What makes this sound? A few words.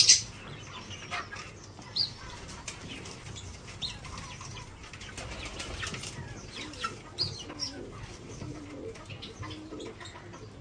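pigeon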